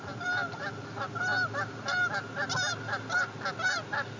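A flock of waterfowl calling in flight, a run of short honks a few times a second from several birds overlapping.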